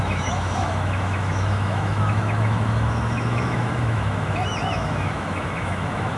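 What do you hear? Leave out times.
Outdoor ambience: small birds chirping here and there over a steady hiss.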